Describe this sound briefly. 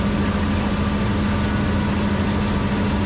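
Combine harvester's diesel engine running steadily at working speed: a deep, even hum with fainter higher tones above it, with no change in speed.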